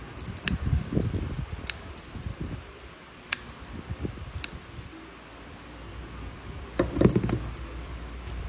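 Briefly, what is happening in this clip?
A metal podiatry instrument clicking and scraping against a thickened, overgrown toenail.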